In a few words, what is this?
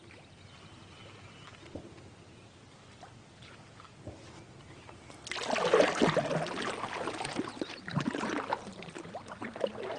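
kayak paddle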